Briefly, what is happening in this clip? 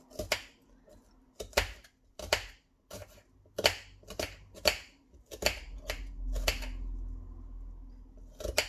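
Kitchen knife chopping an onion finely.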